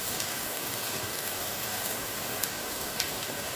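Chopped onions, peanuts and curry leaves frying in oil in a stainless steel saucepan: a steady sizzling hiss as they start to brown, with a few light clicks of a metal spoon stirring against the pan and a sharper click at the very end.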